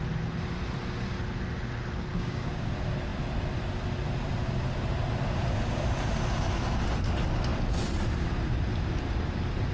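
Heavy diesel truck engines idling, a steady low rumble with a constant hum, swelling slightly partway through. A short hiss of air and a few clicks sound about seven and a half seconds in.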